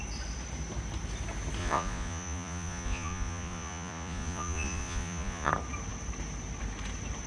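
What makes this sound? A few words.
glass bottles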